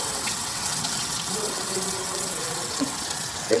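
Water running steadily from a faucet into a stainless steel sink.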